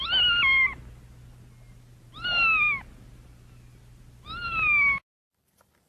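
A domestic cat meowing three times, about two seconds apart, each meow falling in pitch toward its end.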